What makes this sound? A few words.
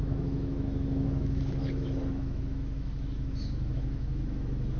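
engine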